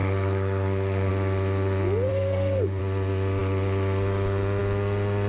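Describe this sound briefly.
Two-stroke Red Rhino 50cc scooter engine running under load at a steady pitch, a constant drone as the scooter pulls along.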